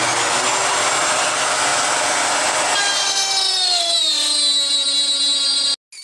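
Router table's motor switched on and coming up to speed, then a quarter-inch straight bit cutting a groove in a wooden board fed along the fence. The whine drops in pitch about two and a half seconds in and then holds steady, and the sound cuts off abruptly near the end.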